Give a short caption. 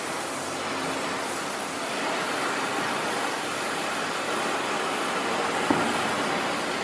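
Gas torch flame hissing steadily as it heats a steel gear-shift lever clamped in a vise so the rod can be bent. Three short sharp metal clicks are spaced through it.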